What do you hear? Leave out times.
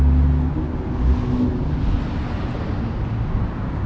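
City street traffic: a steady rumble of cars going by on the road.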